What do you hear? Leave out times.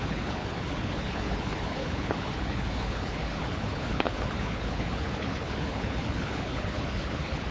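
Steady rain falling, an even hiss.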